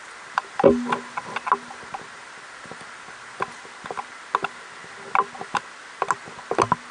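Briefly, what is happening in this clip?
Irregular clicks and knocks from a body-worn camera and gear jostling as the wearer walks over sand and through beach shrubs.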